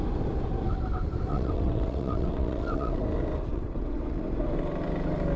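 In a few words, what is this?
go-kart engine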